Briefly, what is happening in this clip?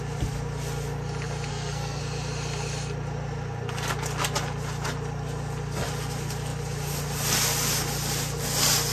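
Nylon sleeping bag and camping gear rustling and scraping as they are handled and laid out on a wooden bunk, with a few sharp clicks. A steady low hum runs underneath.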